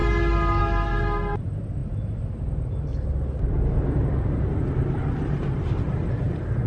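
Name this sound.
road traffic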